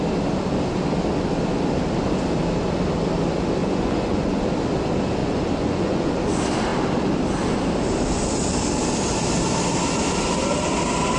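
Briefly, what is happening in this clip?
A subway train departing an underground platform.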